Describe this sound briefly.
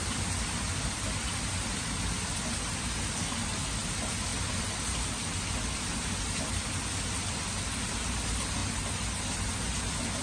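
Steady rain falling on grass and open water: an even, unbroken hiss with a low rumble underneath.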